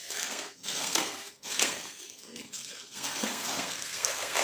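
Plastic parcel packaging crinkling and rustling as it is handled and cut open with a knife, with a few small sharp ticks near the end.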